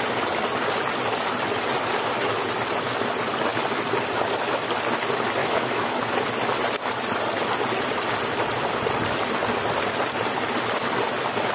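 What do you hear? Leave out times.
Steady rush of a flowing stream, unbroken and even.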